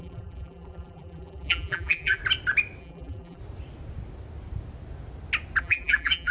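A bulbul singing two short bursts of quick, bubbly notes, each about a second long, one about one and a half seconds in and one near the end.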